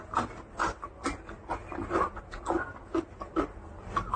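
A person chewing food close to the microphone: a quick irregular run of wet mouth sounds, about two a second.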